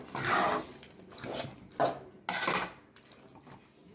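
A metal spoon stirring chunks of masala-coated chicken around a kadai in a few separate scraping strokes, with a sharp clink against the pan about two seconds in.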